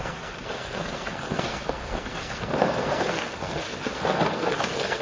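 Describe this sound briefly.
People in waders sloshing and splashing through shallow water as they wade, the splashing coming in several louder swells.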